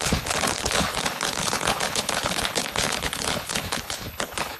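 A bundle of small firecrackers going off as a rapid crackling string of pops, thinning to a few last bangs near the end.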